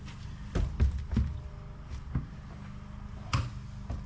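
Boots thumping against a Toyota 60 series Land Cruiser's front windscreen from inside the cab, pushing the glass out of its rubber seal: a series of dull knocks, the loudest about three and a half seconds in.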